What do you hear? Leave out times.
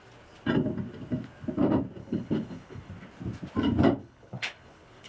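Steel belt-grinder parts being handled and assembled by hand: a series of metal clinks and knocks, a few with a brief ring, as a bolt is tightened on a laser-cut steel plate and a roller wheel is fitted onto its arm.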